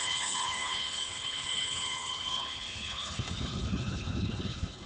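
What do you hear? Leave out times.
Electric motor and propeller of a radio-controlled Profile Kellet kit gyrocopter whining in flight overhead.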